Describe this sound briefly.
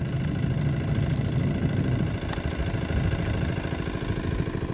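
An engine running steadily at idle.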